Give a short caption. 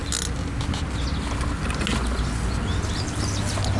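A child's plastic tricycle being ridden, with irregular knocks, clicks and rustling of plastic parts and wheels close to the microphone.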